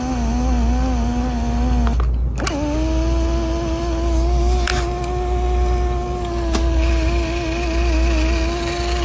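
Tape playback from a Panasonic RQ-SX56 cassette Walkman: a held tone with overtones, wavering slightly in pitch, breaks off and gives way to a higher held tone about two and a half seconds in, over a low steady hum. Two faint clicks come about four and a half and six and a half seconds in.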